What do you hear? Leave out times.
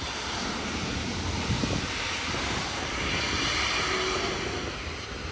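Airbus A350 jet engines at low taxi thrust as the airliner rolls past.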